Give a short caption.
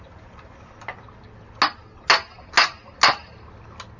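A hammer striking the back of a small hatchet to split kindling slivers off a wooden log: scattered sharp metallic knocks.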